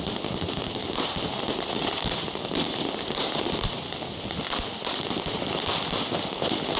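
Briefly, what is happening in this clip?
Fireworks going off without pause: a dense, rapid barrage of bangs and crackling from many firecrackers and aerial shells. Several short whistles falling in pitch cut through it.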